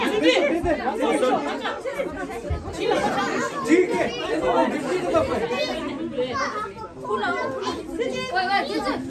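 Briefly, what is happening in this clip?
Overlapping chatter of many voices at once, adults and young children talking over each other in a room.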